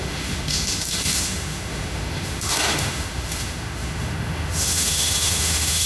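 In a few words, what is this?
garden hose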